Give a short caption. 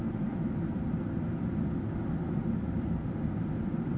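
Steady low rumble inside the cabin of a Boeing 777-300ER: its GE90-115B engines and airframe noise, even in level throughout with no spool-up or change.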